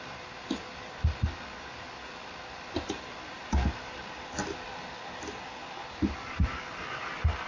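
A dozen or so short computer mouse and keyboard clicks, scattered and some in quick pairs, over a faint steady hiss.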